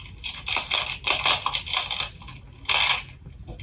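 Pencil shading on paper: quick, scratchy back-and-forth strokes, several a second, stopping about three seconds in.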